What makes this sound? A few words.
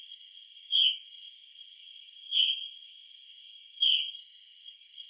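chaffinch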